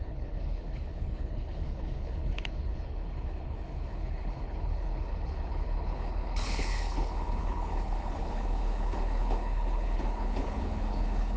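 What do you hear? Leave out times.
Great Western Railway diesel multiple-unit train passing close at low speed, its engine and wheels giving a steady heavy rumble.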